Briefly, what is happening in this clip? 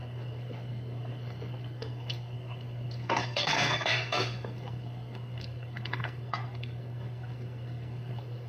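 Scattered sharp clinks and clatter of cutlery and mud-crab shell against a plate as the crab is eaten by hand.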